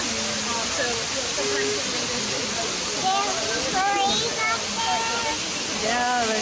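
Hickory Nut Falls, a tall waterfall cascading down a steep granite face: a steady rush of falling water. People's voices talk over it around the middle and near the end.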